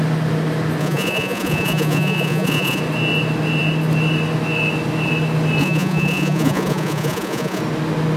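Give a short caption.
Sydney Trains Waratah A-set electric train at a platform.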